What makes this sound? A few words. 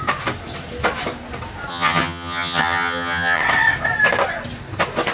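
rooster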